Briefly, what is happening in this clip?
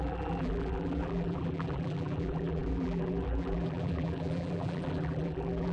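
Polaris RZR side-by-side's engine heard from inside the open cab while driving: a steady low drone with the revs rising and falling again and again as the throttle is worked.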